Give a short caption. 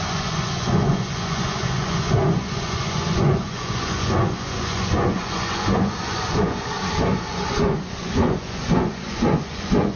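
Steam locomotive sound of a Midland 4F 0-6-0 pulling its train away.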